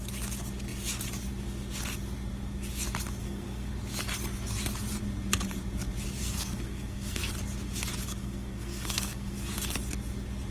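A stack of board-game cards being flipped and sorted through in the hands: faint, repeated scraping and flicking of card against card, over a low steady hum.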